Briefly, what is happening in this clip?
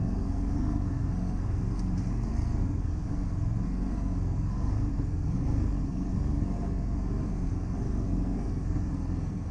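Can-Am Defender HD10 side-by-side's Rotax V-twin engine running steadily, at an even level throughout.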